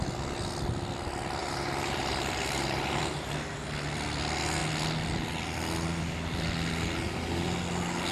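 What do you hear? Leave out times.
John Deere farm tractor's diesel engine working hard at full throttle, pulling a weight-transfer sled.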